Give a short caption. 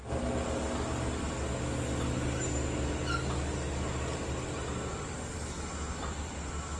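Heavy earth-moving machinery such as a bulldozer running, with a steady low engine drone.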